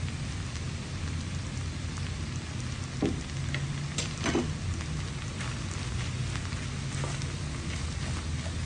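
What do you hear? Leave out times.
Bamboo shoot strips and pork sizzling steadily in a frying pan as they are stir-fried, with a few sharp clinks of a metal spoon against the pan as the food is turned.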